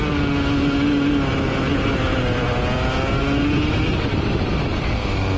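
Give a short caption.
Racing kart engine heard from onboard, its pitch climbing as it accelerates and dropping as it slows, over and over, lap after lap of corners. A steady rushing noise runs underneath.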